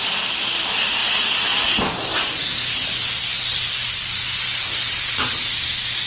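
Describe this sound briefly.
Hypertherm Powermax 1000 plasma cutter with a Duramax torch: a low machine hum.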